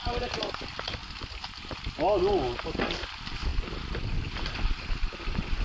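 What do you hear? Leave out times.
Mountain bike ridden along a dirt forest trail, heard from a camera on the rider.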